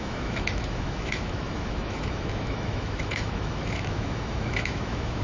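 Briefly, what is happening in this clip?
Small scissors snipping excess lace from a lace front wig along the hairline.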